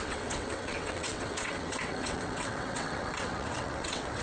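Light, irregular clicks and taps, about two or three a second: a small screwdriver backing out the last screw that holds the handle onto a Sony DSR-PD170P camcorder, with the plastic handle and casing being handled.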